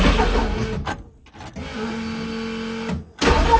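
Starter motor cranking the supercharged engine of a widebody VW Scirocco in short bumps without it catching: a hard cold start, which the owner puts down to his own poor cold-start tuning. The cranking stops about a second in, a quieter steady hum follows, and the cranking starts again near the end.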